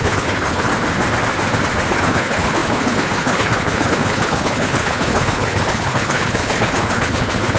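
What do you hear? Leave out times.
Water pouring over the concrete weir of a stepped fountain and splashing into the pool below: a steady rushing, crackling splash.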